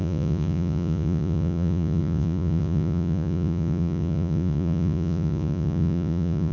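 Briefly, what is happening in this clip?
Steady cabin roar of an Airbus A350-900 climbing out after takeoff: its Rolls-Royce Trent XWB engines and the rushing airflow, heard from inside the cabin as a deep, even rumble.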